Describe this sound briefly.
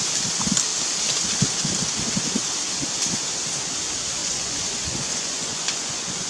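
Steady outdoor background hiss.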